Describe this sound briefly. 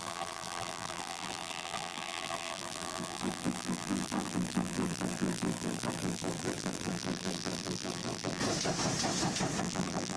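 A GWR steam locomotive working a passenger train past at close range.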